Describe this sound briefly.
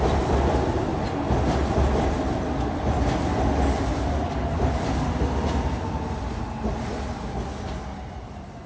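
SEPTA Market-Frankford Line train of M-4 subway-elevated cars running along the elevated track.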